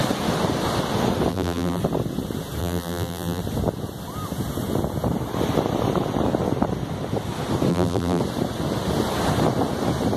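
Wind buffeting a phone microphone, rising and falling unevenly, over the steady wash of surf on a sandy beach.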